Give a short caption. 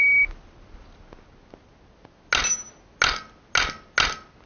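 Rapid 9mm pistol fire from a ported Smith & Wesson M&P 9 with a red-dot sight, heard close from the shooter's head camera.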